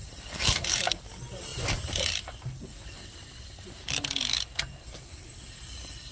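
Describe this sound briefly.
Hand socket ratchet clicking in short, irregular bursts while a fastener on the gear in a Harley-Davidson Sportster's cam chest is turned.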